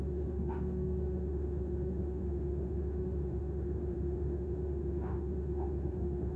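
Steady low hum of a stationary car, heard from inside the cabin. A dog barks faintly in the distance, once about half a second in and twice near the end.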